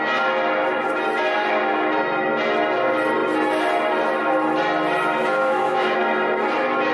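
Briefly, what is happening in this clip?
Several church bells ringing together, their strikes overlapping in an irregular, continuous peal over a dense hum of ringing tones.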